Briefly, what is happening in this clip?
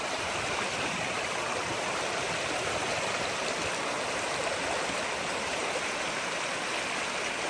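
Shallow rocky river flowing over stones: a steady, unbroken rush of water.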